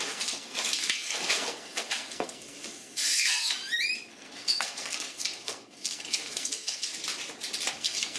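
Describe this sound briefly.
Latex 260 modelling balloons rubbing and squeaking as hands twist and bend them.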